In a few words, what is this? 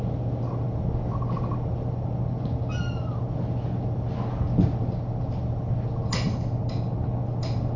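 cat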